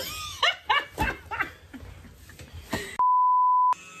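A steady pure censor bleep lasting under a second near the end, the loudest sound here, with all other sound cut out beneath it. Before it come short high yelps and whines that rise and fall in pitch.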